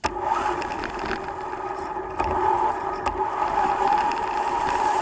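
Traxxas Slash Ultimate RC truck driving: its brushless electric motor whines steadily over rough tyre and chassis noise, with a couple of sharp knocks from bumps. The sound cuts in suddenly about a quarter second in.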